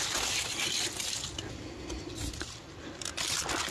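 Rustling and crinkling of cucumber vine leaves as lemon cucumbers are picked by hand, in scattered bursts with a few crackles, the largest near the start and again shortly before the end.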